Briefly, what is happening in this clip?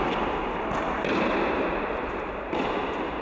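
Tennis ball struck back and forth by rackets in a rally, echoing in an indoor hall.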